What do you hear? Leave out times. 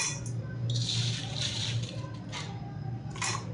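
Sugar-coated cashews being scooped off a steel plate by hand and dropped into a stainless-steel mixer-grinder jar: a few sharp clinks, the first ringing briefly, with scraping and rustling between them. A steady low hum runs underneath.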